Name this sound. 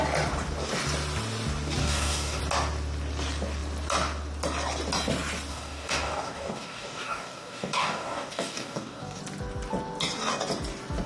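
stirring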